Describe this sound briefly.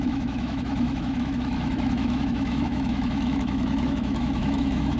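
Jagdpanther tank destroyer's engine running steadily at idle.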